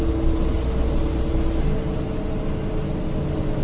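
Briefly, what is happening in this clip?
City bus engine running and tyre-and-road rumble heard inside the passenger cabin while the bus drives along.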